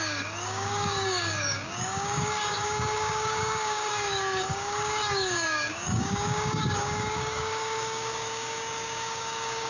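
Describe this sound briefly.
Dremel rotary tool carving wood at high speed: a steady whine that sags in pitch and recovers each time the bit bites into the wood.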